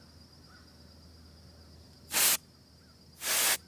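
Two short hissing spray bursts, about a second apart with the second slightly longer, from a can of compressed-air duster held upside down so that it sprays freezing liquid propellant.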